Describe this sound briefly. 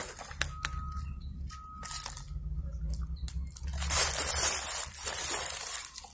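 Dry leaf litter and twigs rustling and crackling as a hand pushes through the forest floor undergrowth to reach wild mushrooms, over a low steady rumble.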